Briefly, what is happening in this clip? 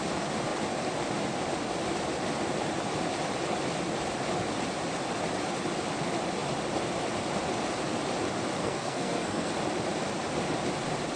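Creek waterfall.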